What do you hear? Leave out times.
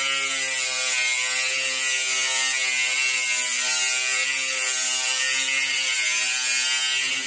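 Cordless angle grinder with a thin metal cutting disc cutting through mild steel sheet: a steady high whine over a harsh grinding hiss.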